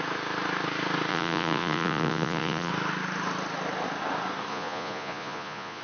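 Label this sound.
engine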